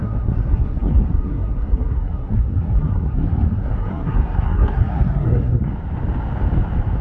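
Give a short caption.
Wind rushing hard over the microphone of a paraglider in flight, with a thin whistling tone that wavers slowly in pitch throughout.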